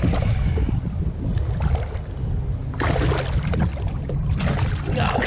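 Wind buffeting the microphone and lake chop slapping against a fishing boat's hull, with louder splashing about three seconds in and again near the end.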